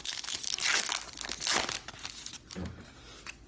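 A 2018 Bowman baseball card pack's crimped wrapper torn open and crinkled by hand, loudest in the first two seconds, then a few light rustles as the cards come out.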